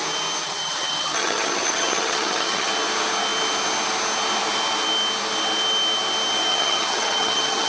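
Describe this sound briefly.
Cordless stick vacuum cleaner running steadily: a continuous rushing airflow with a steady high motor whine.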